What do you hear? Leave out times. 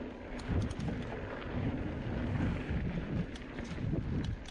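A mountain bike riding a dirt singletrack, its tyres rolling over dirt under heavy wind buffeting on the microphone. Scattered short clicks are heard throughout.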